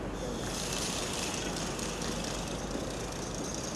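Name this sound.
compressed air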